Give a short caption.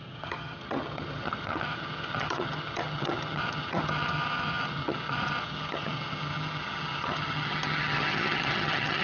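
Static hiss and hum from old radios, broken by scattered sharp clicks.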